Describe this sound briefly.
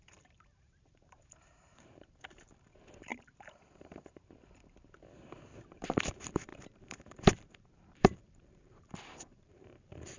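Scattered knocks and scrapes of gear handled on the deck of a small fishing boat.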